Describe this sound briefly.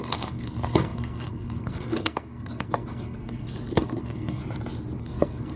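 Hands opening a cardboard retail box.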